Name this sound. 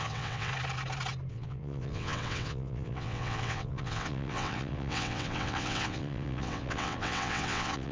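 metal scraping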